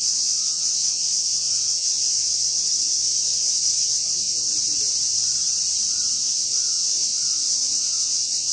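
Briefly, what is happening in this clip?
Steady high-pitched insect chorus with no break in it. Faint short chirping calls repeat behind it.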